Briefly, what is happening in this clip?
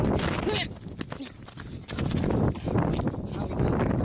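People running on foot, with footfalls thudding and a handheld phone jostling as it is carried, and wind buffeting the microphone.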